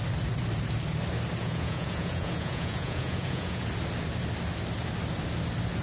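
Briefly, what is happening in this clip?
Heavy rain pouring down steadily in a downpour, with a low rumble that swells and fades beneath it a few times.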